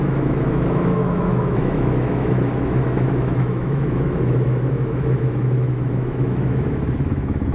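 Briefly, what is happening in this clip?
Yamaha WR450F supermoto's single-cylinder four-stroke engine running under the rider as it is ridden, the engine note shifting with the throttle.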